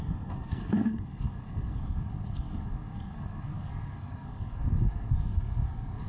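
Steady high insect buzz over a low outdoor rumble that swells about five seconds in, with one short knock about a second in.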